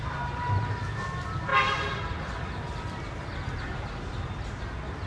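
A short, loud horn-like toot about one and a half seconds in, over a steady low rumble of distant traffic.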